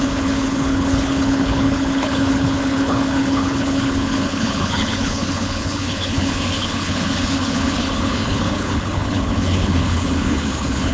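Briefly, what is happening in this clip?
Doosan crawler excavator's diesel engine running steadily under working load, its note shifting now and then as the boom and bucket move.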